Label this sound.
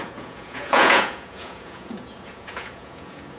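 cook pot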